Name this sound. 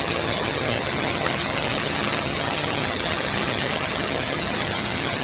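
river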